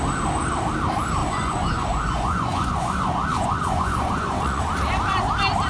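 Siren in fast yelp mode, its pitch sweeping up and down about three times a second, over a low street rumble.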